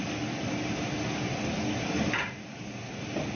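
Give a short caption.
Steady hum and hiss of commercial kitchen machinery.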